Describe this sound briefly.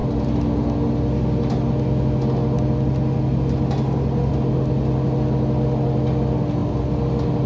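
Heuliez GX127 city bus's diesel engine and drivetrain heard from inside while driving.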